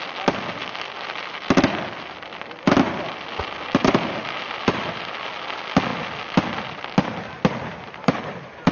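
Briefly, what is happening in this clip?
Aerial fireworks shells bursting.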